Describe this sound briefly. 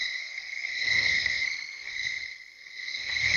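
A steady chorus of insects such as crickets trilling without a break, over a low rumble that swells and fades.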